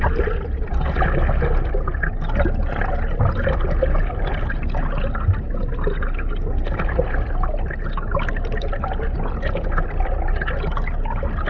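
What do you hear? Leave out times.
Water splashing and churning, heard muffled, with many small crackles over a steady low rumble.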